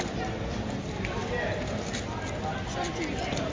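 Indistinct chatter of many voices in a large hall, with scattered sharp clicks.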